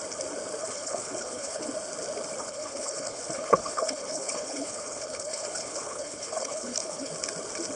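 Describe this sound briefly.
Underwater reef ambience picked up by a camera in its dive housing.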